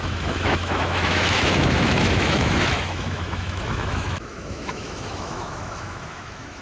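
Wind buffeting the microphone on a moving two-wheeler, over a low steady engine hum; the rush is loudest about one and a half seconds in. About four and a half seconds in it cuts off abruptly to a much quieter, even outdoor background.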